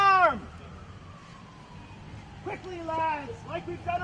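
A man shouting drawn-out drill commands: one long held call that drops off about half a second in, then after a quieter gap a run of short shouted calls from just under three seconds in.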